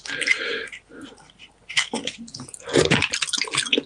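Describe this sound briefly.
Boiled blue crab being cracked and pulled apart by hand: its shell crunching and snapping amid wet squelching of the sauce-coated meat, in bursts of crackling with short pauses.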